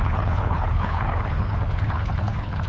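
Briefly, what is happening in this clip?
Pickup truck engine running low and steady while it tows a travel trailer slowly forward over gravel.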